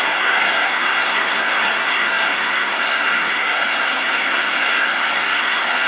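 Loaded sand wagons rolling on the rails behind a receding V300 'Ludmilla' diesel locomotive, a steady rushing rumble that fades slightly as the train draws away.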